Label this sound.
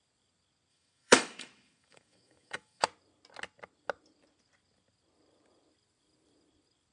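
rifle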